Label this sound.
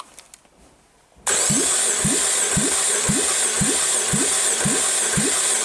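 engine cranking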